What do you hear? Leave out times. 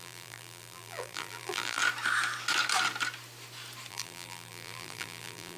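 Baby cooing.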